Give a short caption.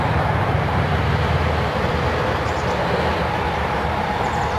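Steady low hum and rumble of distant motor traffic under an even background hiss.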